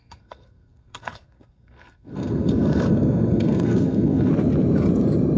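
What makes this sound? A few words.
gas burner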